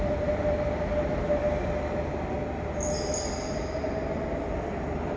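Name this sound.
train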